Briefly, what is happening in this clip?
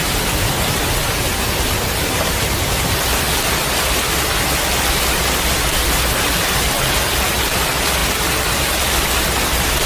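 Heavy rain falling steadily: a dense, even hiss with a low rumble underneath.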